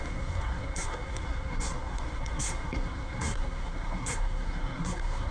chōzubachi, garden of tomoe, kyoto - water drops, slippers on wooden floor
zen gardens sonority, veranda, steps